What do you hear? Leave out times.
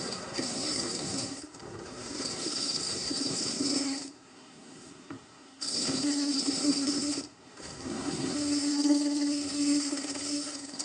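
A 2-inch deep-fluted spindle-roughing gouge cutting a square radiata pine blank spinning on a wood lathe, reducing the square to round.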